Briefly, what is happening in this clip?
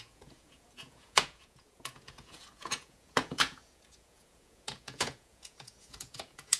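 Irregular clicks and knocks of plastic and metal as a laptop is worked on by hand: a 2.5-inch hard drive set in and the plastic bottom cover fitted and pressed back into place.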